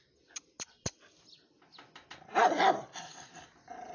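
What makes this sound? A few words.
dog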